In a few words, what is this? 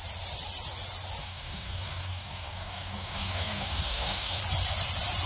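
bat colony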